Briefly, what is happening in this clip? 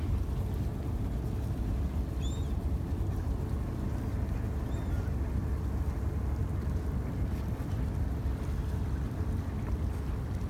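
Trawler's engine running steadily, a loud low drone, with a couple of brief faint gull calls over it.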